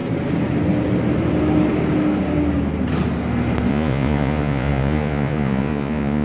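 Steady low engine hum with a droning tone that drifts slightly in pitch, and one faint click about three and a half seconds in.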